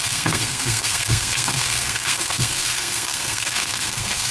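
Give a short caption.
Shredded dried pollack and shishito peppers sizzling as they stir-fry in a frying pan, a steady hiss. A spatula pushes them around, with a few short scrapes and taps against the pan.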